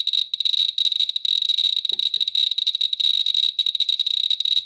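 CDV-700 Geiger counter clicking through a small add-on speaker, the clicks so fast that they run together into a dense, high-pitched crackle. This is a high count rate from the radium luminous paint on a WWII aircraft gauge, with the meter reading around 4 milliroentgens an hour.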